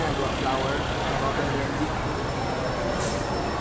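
Cotton candy machine running, its spinner head giving a steady whirring rumble as floss is wound onto a stick, with a thin high tone coming in about halfway.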